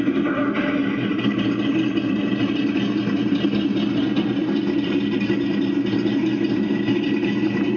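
Sound module of a 1/6-scale mahogany Riva model speedboat playing a recorded boat engine at idle through its onboard speaker: a loud, steady engine hum.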